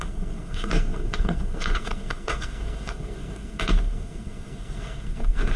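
Plastic CD jewel cases being handled, giving a handful of sharp, irregular clicks and clacks, with a short scraping rustle near the end.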